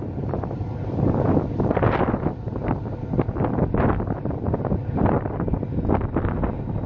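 Wind buffeting the microphone on the deck of a moving passenger boat, in irregular gusts over a steady low rumble from the boat.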